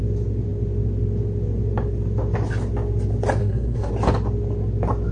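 Steady low hum with a few faint, light clicks and rustles of a boxed vinyl figure being handled and turned in the hands, its cardboard box and plastic window tapping.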